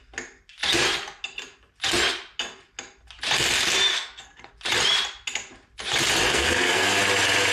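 A cordless drill spins a small two-stroke leaf blower engine in five short bursts to crank it over. About six seconds in, the engine catches on nitromethane RC car fuel and runs steadily to the end.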